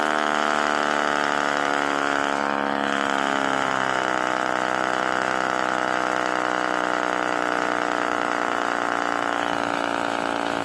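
Small tractor's diesel engine running steadily, driving a hitched compost shredder that spins empty with nothing fed in. Its pitch dips slightly about two and a half seconds in, then holds steady.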